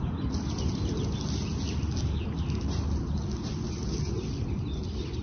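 Open-field outdoor ambience: a steady low rumble of wind on the microphone with faint bird calls, starting abruptly just after the start.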